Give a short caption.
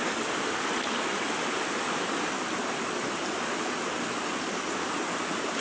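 Shallow stream running over rocks: a steady, even rush of water. About six sharp clicks sound now and then over it.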